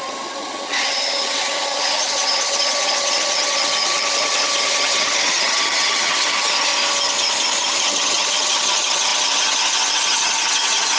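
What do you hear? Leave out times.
Vacuum cleaner switched on, its motor whining up to a steady pitch, while the Lego single-cylinder engine it drives by suction clatters rapidly.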